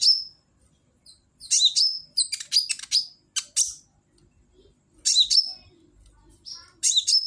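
Black sunbird ('kolibri ninja') giving short bursts of high-pitched chirps with quick falling notes, a phrase every second or so with brief pauses between.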